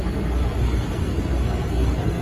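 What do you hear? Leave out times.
Drag-racing engines running loud: a steady heavy rumble.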